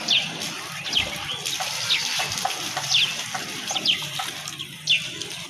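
A bird calling over and over in short, high, falling chirps, about one a second and often in quick pairs, over a low steady hum.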